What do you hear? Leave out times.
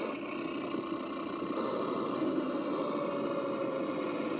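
Axial SCX10 scale RC crawler's engine sound module playing a simulated engine, revving up and down as the truck works through mud.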